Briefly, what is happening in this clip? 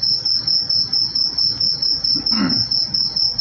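A cricket chirping loudly and steadily in a fast, even pulse.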